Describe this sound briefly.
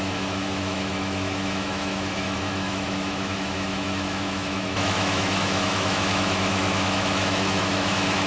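Tractor engine running steadily under load while pulling a trailed mower-conditioner through alfalfa.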